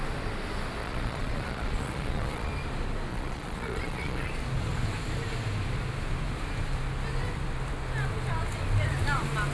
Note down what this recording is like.
walking on the Road, Environmental sounds on the street, Traffic Sound, Please turn up the volume, Binaural recordings, Zoom H4n+ Soundman OKM II